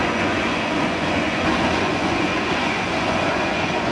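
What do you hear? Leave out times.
Turbofan engines of airliners taxiing at idle, among them a Tupolev Tu-204: a steady jet whine over a continuous rush.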